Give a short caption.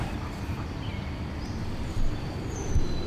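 Outdoor ambience: a steady low rumble of wind and handling noise with a few soft bumps, and several faint, short bird chirps.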